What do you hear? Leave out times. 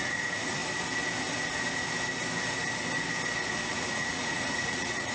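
Vacuum pump running under a vacuum-casting flask, drawing vacuum through the investment before the pour, with the melting furnace running behind it. The sound is a loud, even mechanical noise with a steady high whine through it.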